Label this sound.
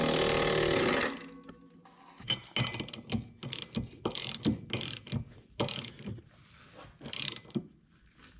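power tool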